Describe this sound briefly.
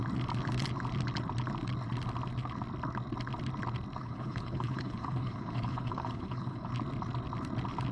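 Mountain bike riding over a dirt and gravel track, heard through a camera riding along: a steady rumble with frequent rattles and knocks from the bumps.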